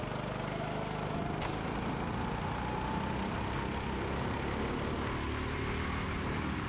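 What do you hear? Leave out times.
Go-kart's small engine running hard, its pitch climbing again and again as the kart accelerates out of each corner and falling back between.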